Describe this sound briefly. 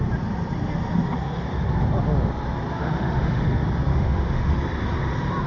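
Wind buffeting the microphone of a camera mounted on a slingshot ride's capsule as it swings and bounces: a steady, uneven low rumble.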